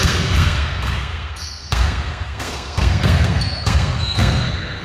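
Basketballs bouncing on a hardwood gym floor: a string of irregular thuds, each echoing in the large hall.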